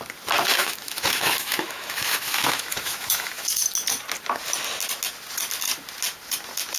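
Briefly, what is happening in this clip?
Stiff clear plastic blister packaging being flexed, crinkled and cut open with a multi-tool knife blade: irregular sharp crackles and clicks.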